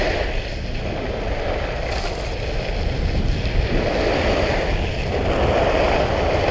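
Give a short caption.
Trikke Skki blades carving over hard, cold snow, with wind rushing on the microphone.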